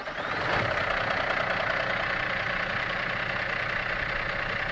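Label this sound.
truck engine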